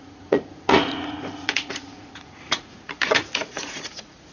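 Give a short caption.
Small hammer tapping a pin punch to drive the hinge pins out of a sterling silver petrol lighter: a run of sharp metal taps, the hardest leaving a brief ringing tone.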